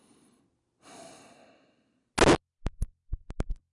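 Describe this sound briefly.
AR-15 firing 5.56 rounds during a 25-meter zero.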